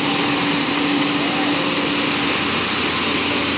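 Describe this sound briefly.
JCB JS205 crawler excavator's diesel engine running steadily under load, with a steady hum, while the machine moves on its steel tracks with a rattling track clatter.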